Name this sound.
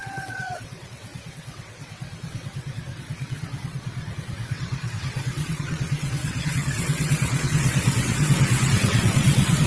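diesel locomotive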